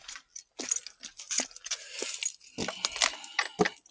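Irregular clicks and rattles of a hex key working a screw in the handle bracket of a hoverboard go-kart conversion frame, metal tool against metal and plastic, with a few louder knocks about three seconds in.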